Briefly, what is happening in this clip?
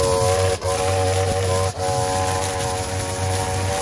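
Gas-powered string trimmer running at high speed.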